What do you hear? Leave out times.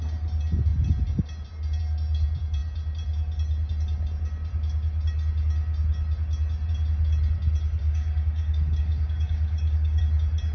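Diesel locomotive approaching on a freight train.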